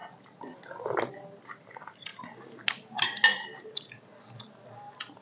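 Close-up eating sounds: chewing and biting on pieces of boiled chicken, with short mouth clicks and the odd spoon sip. The loudest moments come about a second in and again about three seconds in.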